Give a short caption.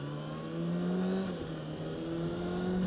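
Motorcycle engine of a 2013 Kawasaki ZX-6R (636), an inline-four, accelerating through the gears.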